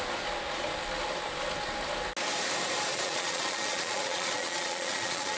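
Bicycle drivetrain on a Wahoo KICKR CORE direct-drive trainer spinning steadily at about 20 mph in the big chainring and smallest cog: an even whir, mostly chain and cassette noise, with faint steady tones. A little over two seconds in, the low rumble drops out abruptly.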